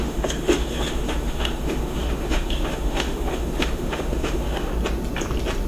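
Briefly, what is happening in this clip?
A person chewing mouthfuls of crunchy food.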